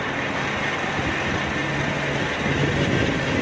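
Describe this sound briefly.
A motor vehicle passes close by.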